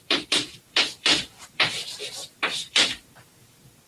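Chalk writing on a blackboard: a quick run of sharp taps and short scratchy strokes as letters are written, stopping about three seconds in.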